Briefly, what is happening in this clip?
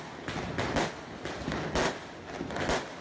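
Aerial fireworks going off in rapid succession.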